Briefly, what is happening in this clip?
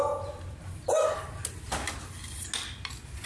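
Scattered clicks and light metallic taps of hand tools on bicycle parts as components are fitted and adjusted.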